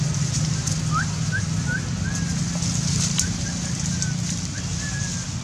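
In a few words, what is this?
bird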